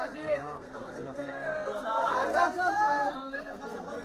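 Chatter of several voices talking over one another.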